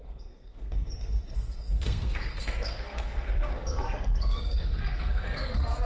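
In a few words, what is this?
scoreboard horn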